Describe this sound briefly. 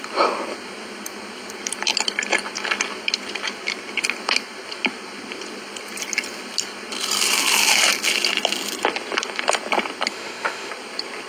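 Close-miked mouth sounds of someone eating soft layered crepe cake: scattered sticky, wet chewing clicks and smacks over a faint hiss.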